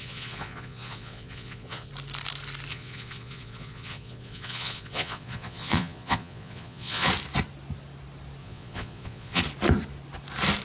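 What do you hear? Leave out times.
Slime being squeezed and pulled by hand. For the first part it is foam-bead slime with faint crackling.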